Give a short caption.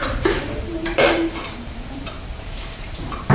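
Small metal paint tins and a tin lid being handled on a workbench: three sharp clanks with a short ring.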